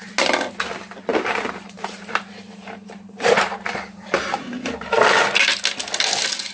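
Cardboard toy box being opened and handled, with crinkling and rustling of the flaps, then a pile of small plastic Pop-Up Pirate swords sliding out of the box and clattering onto the tabletop near the end.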